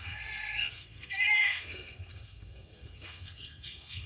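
Goat bleating twice: a quavering call, then a louder, shorter one about one and a half seconds in.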